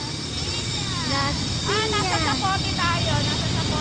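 Motorcycle engine running and wind rushing past while riding in traffic, a steady low rumble, with a voice talking over it from about a second in.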